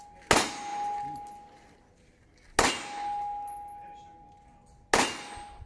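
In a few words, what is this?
pistol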